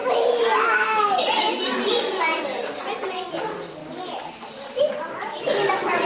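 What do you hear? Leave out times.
Young children's voices chattering and calling out over one another, with a few high, sweeping cries standing out.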